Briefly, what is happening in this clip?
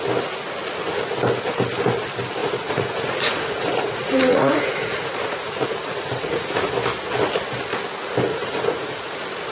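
Small paper sounds of stickers being handled and pressed onto a paper planner page: light taps, rubs and rustles.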